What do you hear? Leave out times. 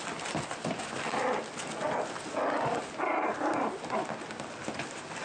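Month-old puppies yipping in play.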